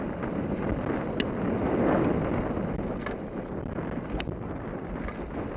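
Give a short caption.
Hardtail mountain bike descending a dirt and leaf-covered forest trail at speed: the tyres roll and scrub over the ground while the bike clatters with many quick knocks and rattles over the bumps.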